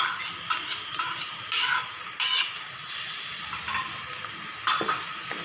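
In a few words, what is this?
frying food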